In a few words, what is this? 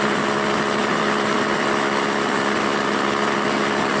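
rotary hammer drill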